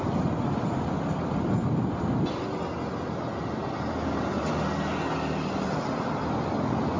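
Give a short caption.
Coach buses driving by on a busy street: steady engine and traffic noise.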